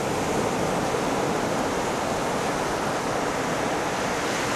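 Ocean surf washing on the beach, a steady rushing noise with no single wave crash standing out.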